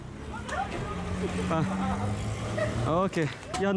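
A motor vehicle going by on the road, a steady low engine hum that drops in pitch about two seconds in, under people talking close by.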